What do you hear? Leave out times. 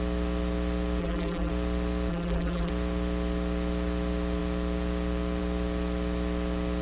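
Steady electrical mains hum: a buzz made of many evenly spaced overtones, over a layer of hiss.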